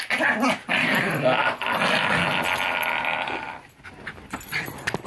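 Yorkshire terrier growling in play while being held and wrestled, a continuous rough growl that stops about three and a half seconds in, leaving light rustling.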